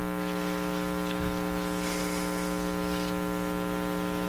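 Steady electrical mains hum in the microphone audio, a low buzz with many even overtones that does not change.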